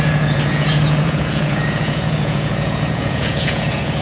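Boat engine running steadily, a low, even hum with water and engine noise above it.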